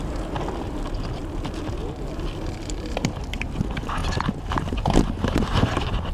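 Wind and road noise on a camera mounted on a road bike being ridden. From about halfway, a run of irregular clicks and rattles from the bike as it slows and pulls in.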